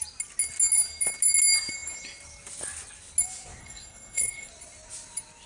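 Small bell on a young calf's collar jingling in short bursts as the calf jumps and shifts about, with a few light knocks.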